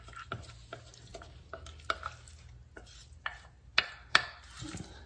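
A utensil scraping and tapping against a glass bowl as guava pulp and peels are tipped out into a pot: scattered light clicks and soft scrapes, the loudest two taps about three and a half seconds in.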